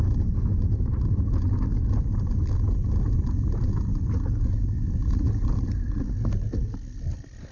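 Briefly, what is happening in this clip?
Cyclocross bike ridden fast over bumpy grass: a steady, rough rumble of tyres and frame vibration with small knocks, picked up by a camera mounted on the bike.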